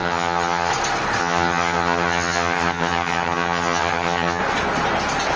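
International 445 conventional square baler running on a tractor's PTO drive: a steady mechanical run with a continuous fine clatter.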